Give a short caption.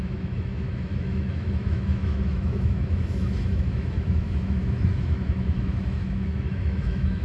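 Loaded train of tank cars rolling past with a steady low rumble, heard through the windshield of a car, mixed with road traffic going by closer.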